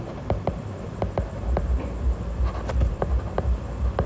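Stylus tapping on a tablet screen while handwriting: about ten short, sharp taps, irregularly spaced.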